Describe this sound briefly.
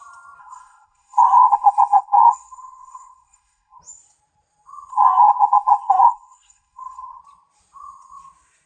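Zebra dove (perkutut) singing.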